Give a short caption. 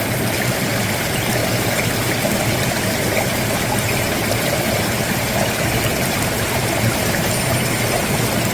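Shallow mountain stream running steadily over and between boulders, water rushing and splashing through the rocks.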